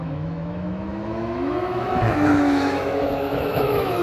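Drag-race cars accelerating hard down the strip, engine pitch climbing through the revs and dropping at a gear shift about two seconds in before climbing again.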